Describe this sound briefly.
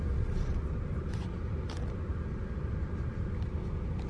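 Steady low rumble of a car on the move, engine and road noise heard from inside the cabin, with a few faint ticks.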